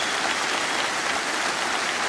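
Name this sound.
audience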